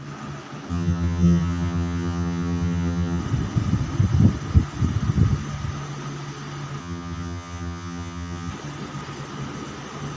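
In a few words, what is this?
hum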